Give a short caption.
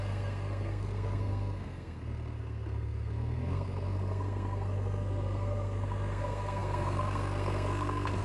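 Diesel engines of a JCB 3DX backhoe loader and tractors running, the engine note stepping up and down as the machines work.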